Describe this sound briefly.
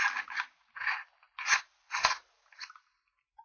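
Machined-metal gun-grip handle being worked on a gimbal's mount.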